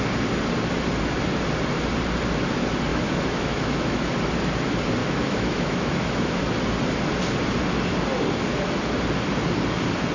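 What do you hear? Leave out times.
LIRR M3 electric multiple-unit train standing at the platform with a steady loud hum of its running equipment.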